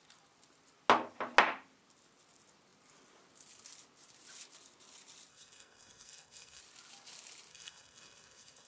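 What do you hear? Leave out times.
Plastic cling film crinkling and crackling as it is peeled off black sesame filling balls.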